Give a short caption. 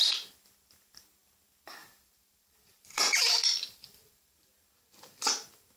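Homemade slime being kneaded and stretched between the hands, giving four short squelches with pauses between them.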